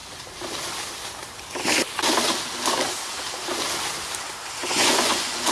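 Bull moose raking his antlers through leafy conifer branches: rustling and swishing in repeated bursts as the boughs are thrashed. The rake is a rut signal broadcast to call out rival bulls.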